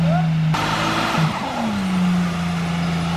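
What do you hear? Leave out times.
A crossover SUV's engine revving under load as its wheels spin in snow: the SUV is stuck.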